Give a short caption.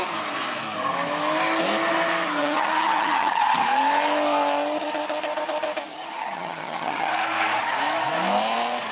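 Drift cars, among them a BMW E30, with engines revving up and down again and again as they slide through the corners, and tyres squealing.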